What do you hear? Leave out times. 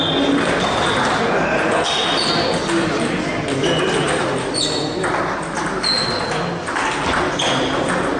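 Table tennis balls clicking sharply off bats and tables at an irregular pace in an echoing sports hall.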